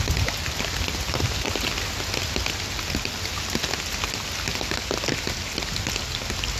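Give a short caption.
Steady rain falling, with many sharp drop ticks close by and a low rumble underneath.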